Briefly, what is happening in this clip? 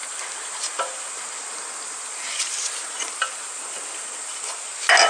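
Scattered clinks, taps and knocks of hand-handling as a new spin-on oil filter is fitted under a motorcycle engine over a plastic drain pan.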